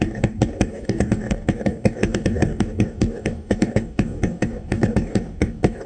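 Rapid paintball marker fire: sharp cracking shots, about six a second and unevenly spaced.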